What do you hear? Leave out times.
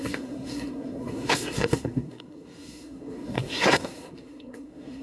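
A few sharp knocks and bumps.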